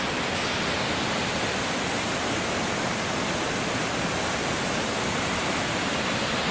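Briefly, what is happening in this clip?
Loud, even rush of falling water from a tall waterfall plunging into a rocky pool.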